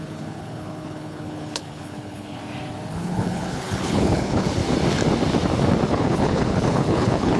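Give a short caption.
Vehicle engine idling with a steady hum and a single click.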